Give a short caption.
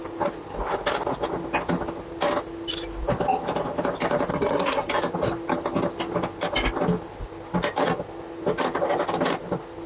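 Open-end spanners clinking and scraping on the brass nut of a gas heater's thermocouple while it is fitted into the pilot assembly: a run of small, irregular metallic clicks and taps, with a faint steady hum underneath.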